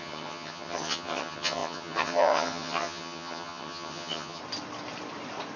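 Someone smoking from an apple used as a pipe: a few sharp clicks, then short sucking and puffing noises, the loudest about two seconds in, over a steady hiss.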